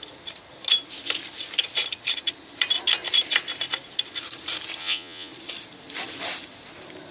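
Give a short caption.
Plastic wiring-harness plug being pushed and worked onto an EGR valve's electrical terminal: a string of irregular sharp clicks and rattles as the stiff plug is forced to seat fully.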